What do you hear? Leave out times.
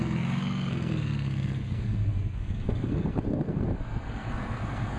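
A 1967 Pontiac Firebird's built 400 cubic-inch V8 with an aftermarket cam, running through its 2.5-inch dual exhaust.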